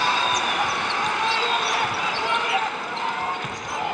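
Arena sound of a basketball game in play: a basketball dribbled on the hardwood court over a steady crowd noise, with faint short squeaks.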